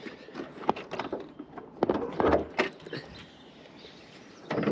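Bonnet of a Ford Fiesta Mk6 ST being released and lifted open: a series of sharp clicks and knocks from the latch and bonnet, bunched about two to three seconds in, with a fuller sound near the end.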